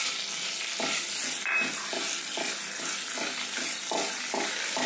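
Whole spices sizzling in hot melted butter in a kadhai, stirred with a wooden spatula that scrapes the pan in short strokes about twice a second. A brief clink rings out just under two seconds in.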